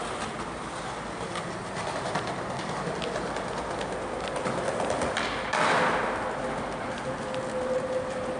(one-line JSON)
{"title": "Národní, Praha-Nové Město, Czechia - Noon bells from the Saint Voršila monastery on the Václav Havel square", "date": "2020-03-22 12:01:00", "description": "The bell from the turret of the nearby monastery of Saint Voršila sounded today unusually clear, accompanied by a steady rumbling of a lonesome skater and sometimes intervened by deep humming of almost empty trams.", "latitude": "50.08", "longitude": "14.41", "altitude": "200", "timezone": "Europe/Prague"}